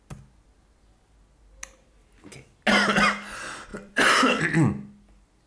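A man coughing twice, loud, the second cough about a second after the first, with a couple of keyboard clicks before them.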